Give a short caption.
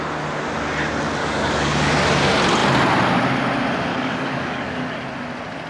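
A car driving past on the street.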